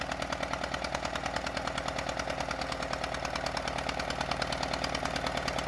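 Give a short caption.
David Brown 2D tractor's two-cylinder air-cooled diesel engine running steadily under load while pulling a plough, growing gradually louder as the tractor comes closer.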